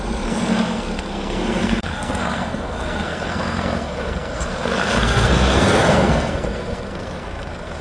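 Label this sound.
SUV engine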